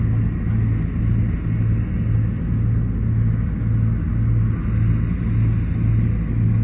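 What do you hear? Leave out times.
Combine harvester's diesel engine running steadily.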